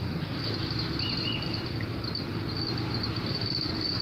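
Insects trilling steadily at a high pitch, with two short chirps about a second in, over a low, even rumble.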